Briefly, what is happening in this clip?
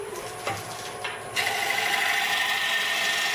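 Lathe tool cutting into a spinning ash bowl blank on a wood lathe, roughing out the outside of the bowl.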